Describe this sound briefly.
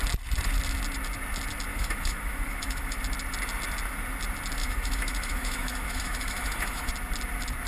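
Steady wind rush and low rumble on a bicycle-mounted camera's microphone while riding at speed behind a car, with road and traffic noise.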